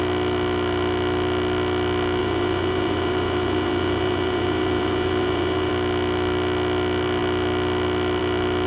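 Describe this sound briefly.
Steady electrical mains hum with a stack of fixed buzzing tones, picked up in the recording.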